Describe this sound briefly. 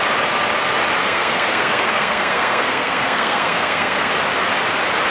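Whitewater rushing down a concrete dam spillway, a steady, unbroken rush of water.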